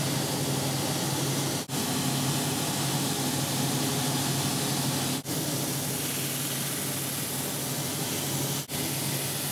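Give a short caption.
Shoe-repair finishing machine running steadily: a constant motor hum under the whir of spinning buffing brushes and wheels, as the edge of a newly fitted leather sole is buffed.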